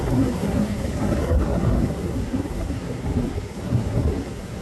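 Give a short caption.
Rain falling steadily.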